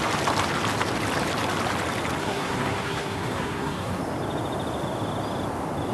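Shallow stream flowing over a stony bed edged with thin ice: a steady rush of water. From about three and a half seconds in, faint high-pitched trilling chirps come in over it.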